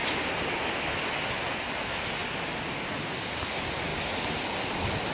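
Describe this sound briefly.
Steady rushing noise with an uneven low rumble: wind buffeting the phone's microphone outdoors.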